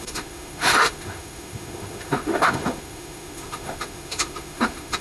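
Metal clinks and clatters of a wrench and small engine parts being handled while the valve cover bolts come out. A louder clatter comes about a second in, another a little before three seconds, and a few light ticks follow near the end.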